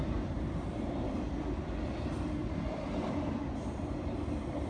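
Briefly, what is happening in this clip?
Intermodal freight train of double-stacked containers and trailers rolling steadily past, with a continuous rumble of wheels on rail.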